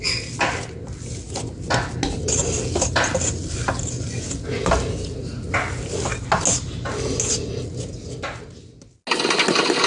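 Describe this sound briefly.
Kitchen handling noises of pie-crust dough being worked.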